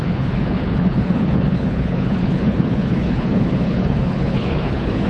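Steady low drone of a formation of four SNJ Texans' Pratt & Whitney R-1340 Wasp radial engines and propellers, heard from far off.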